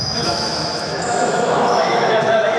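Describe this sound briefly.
Basketball bouncing on a hardwood gym floor during a game, with players' indistinct shouts and running steps echoing through a large hall.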